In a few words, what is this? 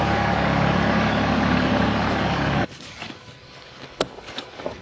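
tractor engine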